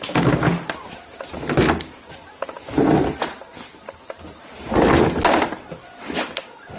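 Laundry being pulled by hand out of a front-loading washing machine drum: fabric rustling and soft thumps against the drum, in several uneven bursts.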